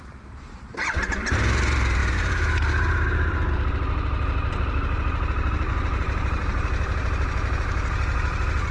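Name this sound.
motorcycle engine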